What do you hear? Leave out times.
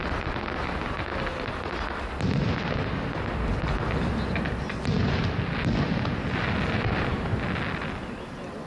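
Aerial fireworks display: repeated booms over dense crackling and sharp pops.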